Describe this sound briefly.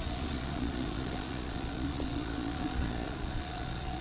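Meitetsu 1800-series electric train pulling away and receding, a low rumble of wheels on rail with a steady motor whine, slowly fading as it goes.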